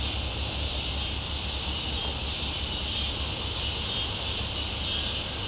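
Steady chorus of crickets and other insects: an unbroken high-pitched buzzing, over a low steady hum.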